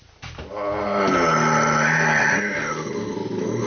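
A long, low, pitched vocal growl held for about four seconds, starting about half a second in: a demonic voice of the kind used for a possessed character.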